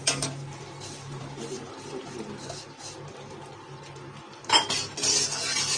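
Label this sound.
spoon and wok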